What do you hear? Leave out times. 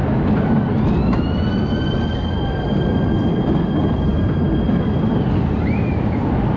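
SBF Visa family roller coaster train running along its steel track.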